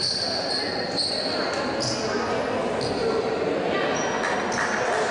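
Basketball game sounds on a hardwood court: high-pitched sneaker squeaks coming one after another, a basketball bouncing, and background voices in the gym.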